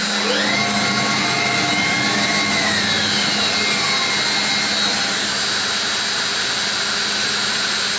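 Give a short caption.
CNC bridge saw cutting a Yorkstone slab with a water-cooled circular blade.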